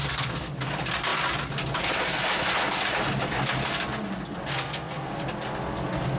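Peugeot 205 1.9 rally car's four-cylinder engine running at speed, heard from inside the cabin. Over it comes a dense clatter of loose stones and gravel striking the underbody and wheel arches, heaviest about halfway through.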